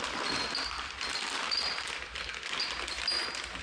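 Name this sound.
plastic packaging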